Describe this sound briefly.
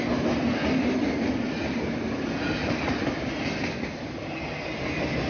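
Freight cars of a long intermodal train rolling past close by: a steady rumble of steel wheels on rail.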